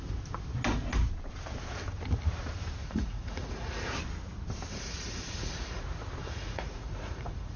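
A trailer's interior door being shut, with two quick knocks about half a second in. Low handling noise and a few faint clicks follow.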